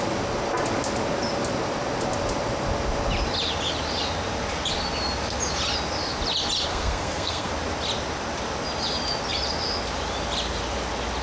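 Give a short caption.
Small songbirds chirping: many short, high chirps and twitters, scattered and overlapping.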